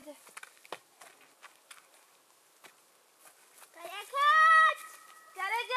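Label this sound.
human voice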